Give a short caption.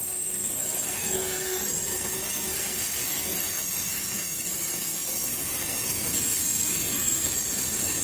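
Freight cars of a long mixed freight train rolling past close by: a steady rumble of steel wheels on rail, with high-pitched wheel squeal that comes and goes.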